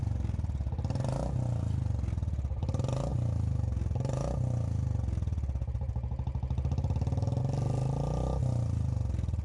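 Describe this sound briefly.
Royal Enfield Classic 350's single-cylinder engine revved through an aftermarket stainless-steel sound-adjustable free-flow silencer. It gives about four short throttle blips.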